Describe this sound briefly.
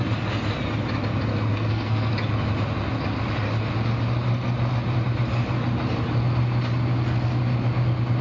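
Pulling-tractor diesel engines: an International tractor's engine winding down.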